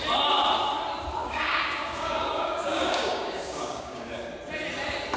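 Indistinct voices talking in a large, echoing sports hall. A sharp knock comes right at the start and a fainter one shortly before the end.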